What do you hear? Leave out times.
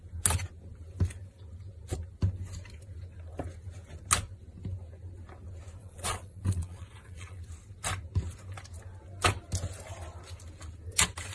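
Slime being squished and worked by hand, with irregular sharp pops and clicks from trapped air, over a steady low hum.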